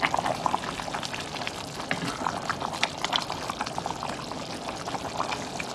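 Pot of rice stuffing in its cooking liquid simmering, with many small irregular bubbling pops, while a wooden spoon stirs and sloshes through the wet rice.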